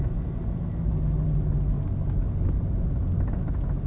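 A vehicle's engine and rolling noise heard from inside the cab: a steady low drone while the vehicle moves slowly.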